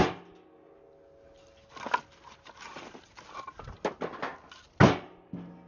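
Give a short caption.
Split firewood pieces tossed one at a time into a utility vehicle's cargo box, each landing with a sharp knock and a short ringing.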